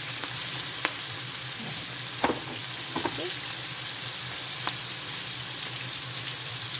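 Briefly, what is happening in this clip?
Flour-coated shrimp deep-frying in hot oil in a wok: a steady sizzle.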